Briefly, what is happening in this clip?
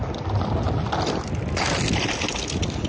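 Wind rumbling on the microphone while a DYU C1 e-bike is ridden over rough ground.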